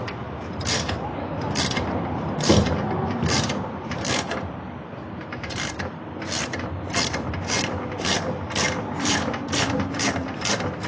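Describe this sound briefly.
Ratchet wrench worked back and forth, its pawl clicking on each return stroke.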